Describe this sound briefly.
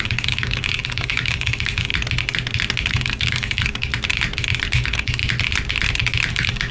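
Continuous typing on a 7V mechanical keyboard with lubed Salmon tactile switches, a polycarbonate plate and ePBT keycaps: a steady, even stream of key clacks. A faint steady fan hum runs underneath.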